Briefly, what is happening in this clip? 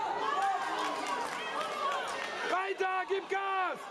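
Spectators' chatter and voices in a large hall around a boxing ring.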